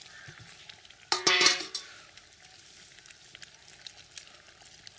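A metal ladle stirring simmering dried-fish curry in a clay pot, over a faint crackly simmer. About one and a half seconds in there is one brief, louder clatter.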